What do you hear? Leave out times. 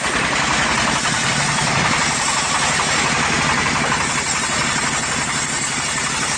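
Homemade bandsaw sawmill running, its blade cutting lengthwise through a teak log with a steady machine drone.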